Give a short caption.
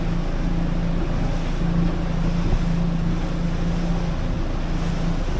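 A motorboat engine drones steadily while under way, with wind buffeting the microphone and water rushing past the hull.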